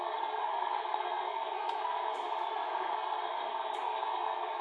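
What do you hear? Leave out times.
Diesel truck engine sound from a Beier USM-RC-2 RC sound module, played through the model truck's small speaker and running steadily, with a few faint clicks.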